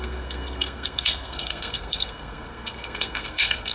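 Small plastic parts of a Transformers Legends class Tailgate figure clicking as it is handled and its leg panels are turned during transformation. There are a few scattered clicks, the sharpest near the end.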